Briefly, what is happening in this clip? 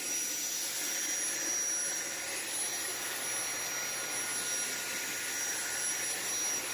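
Dyson V7 cordless stick vacuum running with its motorised brush head pushed back and forth over carpet, a steady high-pitched motor whine.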